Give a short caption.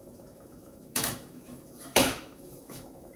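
Coconut milk poured from a can into a steel cooking pot, faint over a steady hum.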